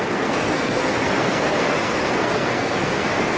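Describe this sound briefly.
Electric motor and propeller of a Volantex Phoenix 1600 glider running, a steady whine over wind rush on the onboard microphone.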